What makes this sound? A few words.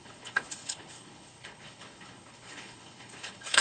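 hand tools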